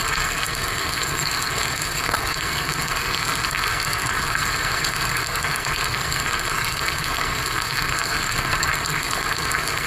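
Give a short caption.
A pot simmering on a stovetop.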